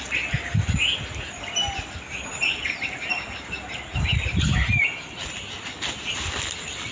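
Birds chirping with many short calls, over a low outdoor hiss. A couple of low dull thuds come about half a second in and again around four and a half seconds in.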